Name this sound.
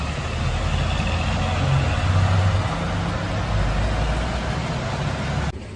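road traffic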